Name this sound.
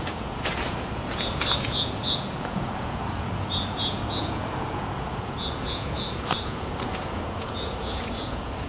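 bird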